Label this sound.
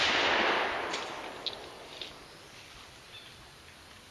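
shotgun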